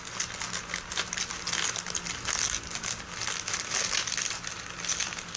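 Close-up chewing of a mouthful of fried rice: a dense, continuous run of small crisp crackles from the mouth.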